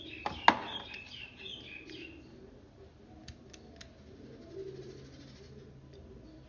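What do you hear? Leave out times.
Doves cooing over and over in the background.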